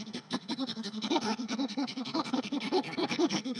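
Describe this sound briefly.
Recorded chimpanzee calls played back from an exhibit's push-button sound panel, the clip for chimp screaming.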